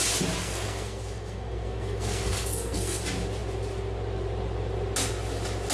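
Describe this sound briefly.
A large white wall panel being handled and fitted against the wooden studs of a box truck wall: rubbing and scraping of the panel and several light knocks, over a steady low hum.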